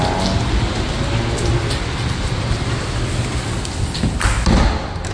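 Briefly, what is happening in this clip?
Steady rain hiss.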